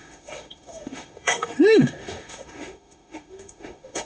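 Close-up eating of an Oreo sandwich cookie: a sharp crunch about one and a half seconds in, then a short hummed "mm" that rises and falls, and soft chewing after it.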